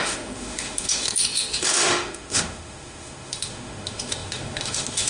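Light metallic clinks, taps and scrapes from a sheet-metal furnace burner plate and a screwdriver being handled while a small screw plate is removed. There are two louder scrapes, one just after the start and one about one and a half seconds in.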